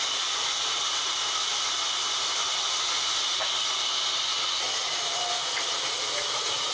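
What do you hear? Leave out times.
Large sawmill band saw cutting through a thick wooden slab: a loud, steady, high-pitched rushing noise of the blade in the wood, with a couple of faint clicks.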